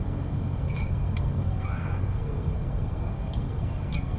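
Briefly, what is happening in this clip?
Steady low rumble of wind on the microphone, with faint scattered bird chirps and small ticks.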